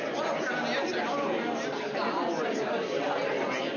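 Indistinct chatter: several people talking at once, with no single voice clear.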